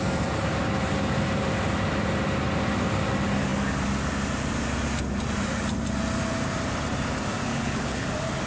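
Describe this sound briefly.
A fire truck's diesel engine running steadily.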